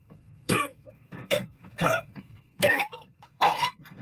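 A man coughing and gagging as if choking: about five loud, hacking coughs, a little under a second apart.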